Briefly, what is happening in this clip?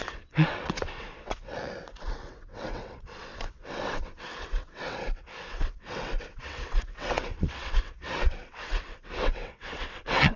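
A runner breathing hard and rhythmically while running.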